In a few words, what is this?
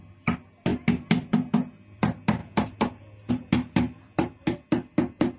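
rubber mallet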